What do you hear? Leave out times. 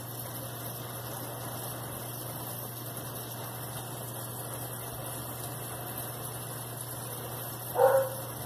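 Brastemp BWL11 top-loading washing machine filling: water starts abruptly and pours steadily from the multi-dispenser into the tub, over a steady low hum.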